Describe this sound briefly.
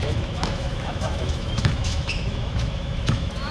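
A basketball bouncing on a hard outdoor court in irregular thuds, with players' scattered voices and calls. A steady faint hum runs underneath.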